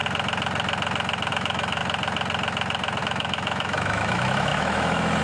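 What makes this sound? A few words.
tractor engine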